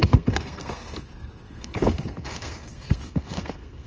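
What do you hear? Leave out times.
Hands rummaging through trash and loading items into a paper gift bag: paper and plastic rustling with irregular clicks and knocks as things are grabbed and dropped in.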